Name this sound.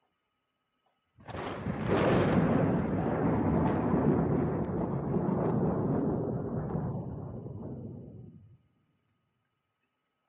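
sound effect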